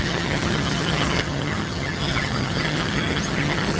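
Steady outdoor background ambience with a few faint, scattered bird chirps.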